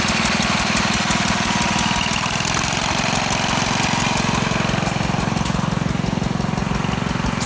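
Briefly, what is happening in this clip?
Small engine of an antique steel-wheeled garden tractor running steadily with a regular firing beat as the tractor is driven.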